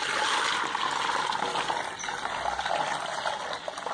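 Heated liquid soap poured in a steady stream from a pot into a plastic basin, splashing and foaming as it lands. The pouring tapers off near the end.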